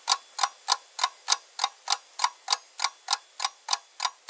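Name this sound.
clock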